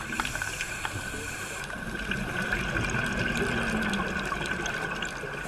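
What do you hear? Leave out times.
Scuba diver breathing underwater through a regulator.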